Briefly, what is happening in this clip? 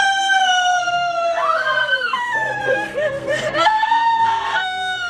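A young woman screaming in two long, high-pitched wails.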